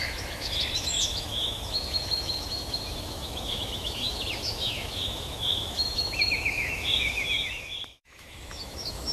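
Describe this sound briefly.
Several songbirds chirping and trilling over a steady low rumble of outdoor ambience.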